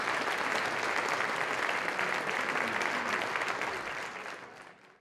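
Audience applauding with many hands clapping, fading away near the end.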